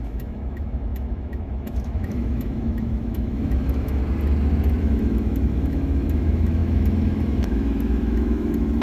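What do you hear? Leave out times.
A 2002 Chevy Silverado's 6.6 L Duramax V8 turbodiesel heard from inside the cab on the road, a low engine and road rumble that swells and eases a few times with the throttle. The truck is down on power under load because actual fuel rail pressure falls short of what the computer requests (code P1093).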